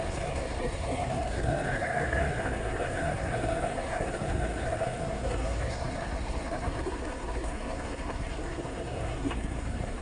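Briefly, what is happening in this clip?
Motor-driven corn grinding mill running steadily under load, milling dried corn into feed, with a steady low pulse from its engine.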